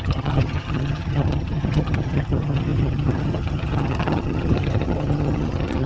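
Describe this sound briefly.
Mountain bike ridden fast down a dirt trail, heard through an action camera's microphone: wind rushing over the mic, tyre rumble and frequent knocks and rattles from the bike.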